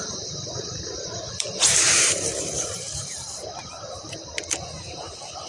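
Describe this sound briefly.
Evening insect chorus, a steady high-pitched buzz of crickets.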